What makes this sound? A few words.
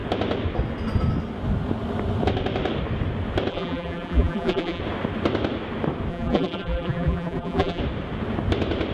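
naval gun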